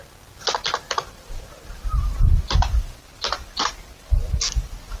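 Computer keyboard keys pressed one at a time in an unhurried, irregular rhythm: about eight separate keystrokes, in small groups with pauses between them.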